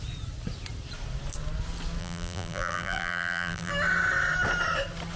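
A rooster crowing once: a long call starting about two and a half seconds in and lasting about two seconds. A few light knocks are heard, from roots being handled.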